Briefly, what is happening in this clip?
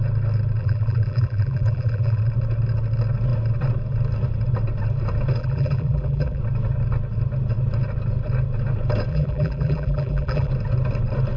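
ATV engine running at a steady speed while driving over rough dirt, heard from a camera on the front-mounted magnetic sweeper bar, with frequent small knocks and rattles throughout.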